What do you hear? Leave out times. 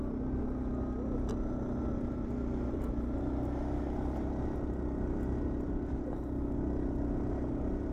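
ATV (quad bike) engine running under steady throttle as it rides across loose sand.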